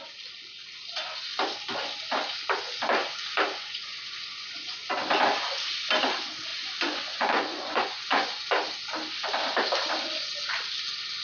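Diced potatoes sizzling in hot oil in a nonstick frying pan, with a spatula scraping and turning them in repeated, irregular strokes.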